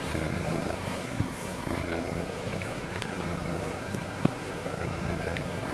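A domestic cat purring faintly, the low purr coming in pulses about a second long, with one small sharp click about two-thirds of the way through.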